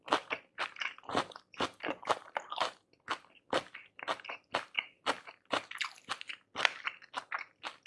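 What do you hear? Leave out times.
Close-miked chewing and crunching of tahu gimbal, Indonesian fried tofu and crisp shrimp fritter with vegetables in peanut sauce: a dense run of quick, sharp crunches.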